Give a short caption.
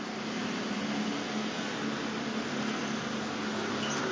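A steady low hum over an even background noise.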